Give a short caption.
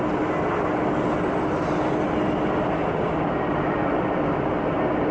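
Distant jet airliner engines, a steady rushing roar with a constant low hum, as a twin-engine widebody rolls out on the runway just after touchdown.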